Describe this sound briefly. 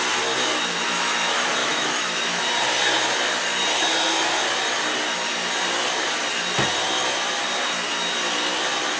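Dyson V8 cordless stick vacuum running steadily on standard suction, with a high whine, as its cleaner head is pushed back and forth over floor mats.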